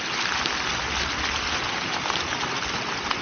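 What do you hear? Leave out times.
Water from a multimedia fountain's jets splashing into its pool: a steady rushing of water.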